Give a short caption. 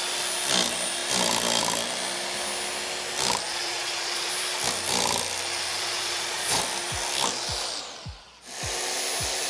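INGCO RH10508 1050-watt rotary hammer in hammer-only (chisel) mode, its flat chisel rapidly hammering and chipping a groove into a plastered brick wall.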